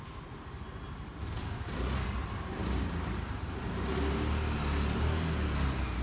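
Honda Activa scooter's single-cylinder four-stroke engine running, freshly rebuilt after it had seized; it grows louder from about one and a half seconds in.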